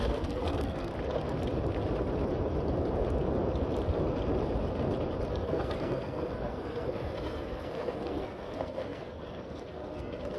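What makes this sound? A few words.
bicycle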